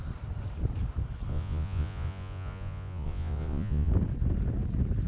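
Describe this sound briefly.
Wind buffeting the microphone of a body-worn camera in loud, uneven gusts.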